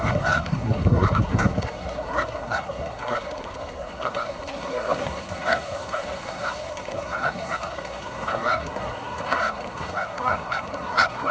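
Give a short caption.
A flock of geese honking, many short calls overlapping throughout, with a steady hum beneath them.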